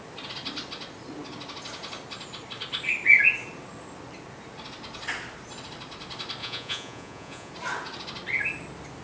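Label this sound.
bulbul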